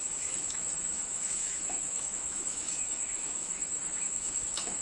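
Crickets chirping in a steady, high-pitched, unbroken trill, with a few faint clicks of chewing.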